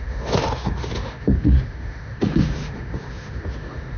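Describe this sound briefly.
Nike SB Chron 2 skate shoes being handled: soft rustling of the suede and laces with scattered light knocks as they are turned over and set down on a wooden tabletop.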